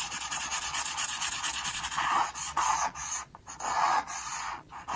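Charcoal stick scratching across sketchbook paper in quick, repeated downstrokes, shading a dark area. The strokes come in fast runs, with two brief pauses in the second half.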